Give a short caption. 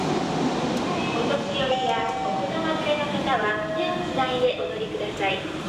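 Steady machine hum of escalators in an underground railway station.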